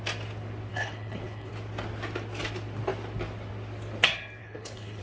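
Ceramic dishes and mugs clinking and clattering as they are handled, in a run of small knocks. About four seconds in, one sharp clink rings briefly.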